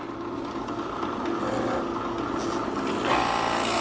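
Floor-standing Grizzly drill press running, its Forstner bit cutting into a wooden board to go almost all the way through. A sharp click just after the start, and the cutting gets louder about three seconds in.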